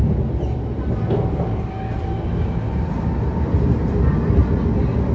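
Inside a C151 metro train car running at speed on an elevated track: a steady rumble of the wheels and running gear on the rail, with a faint whine from the traction motors.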